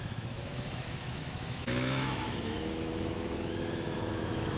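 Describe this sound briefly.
A motorcycle engine running, with the engine speed rising and falling.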